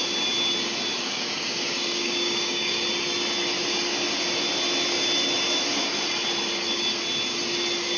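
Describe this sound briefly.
Electrolux/Eureka TheBOSS Superlight 401 bagless upright vacuum cleaner running steadily as it is pushed over carpet to pick up scattered oats. Its motor gives a steady high-pitched whine and a lower hum over the rush of air.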